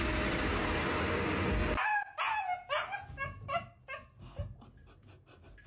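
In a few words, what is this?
dog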